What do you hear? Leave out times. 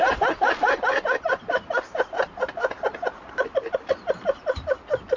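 Inflated rubber balloon squeaking as it is handled.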